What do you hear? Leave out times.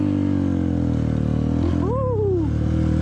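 Motorcycle engine running steadily as the bike rides along a dirt trail.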